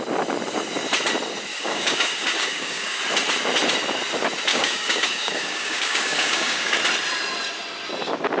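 Amtrak double-deck passenger train rolling past close by, its wheels clicking over rail joints, with a steady high-pitched wheel squeal from about one and a half seconds in that dies away near the end as the last car goes by.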